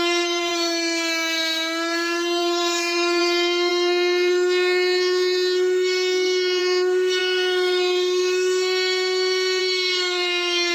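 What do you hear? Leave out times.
Table-mounted router running under load with a steady high whine, its pitch wavering slightly as a wooden strip is fed past the bit to cut a cornice molding profile.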